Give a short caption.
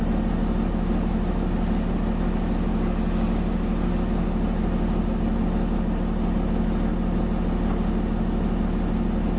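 An engine running steadily at one unchanging speed: a constant low hum with no revving or changes in pitch.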